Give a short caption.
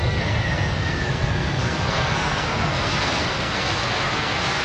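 Boeing 767-300 jet engines running loud as the airliner rolls out along the runway after touchdown.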